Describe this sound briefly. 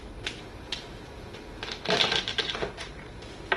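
Tarot cards being handled on a tabletop: scattered light clicks and slaps as the deck is worked and cards are drawn and laid down.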